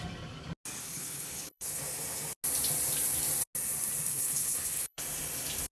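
Water running from a bathtub tap into the tub, a steady hiss heard in several short pieces broken by abrupt cuts, loudest about three seconds in.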